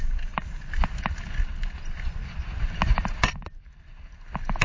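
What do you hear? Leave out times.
Mountain bike ridden along a dirt singletrack trail: a steady low rumble of tyres and wind on the microphone, with frequent clicks and rattles from the bike over bumps.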